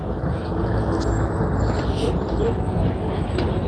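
Street ambience: a steady hum of road traffic, with faint voices of passers-by.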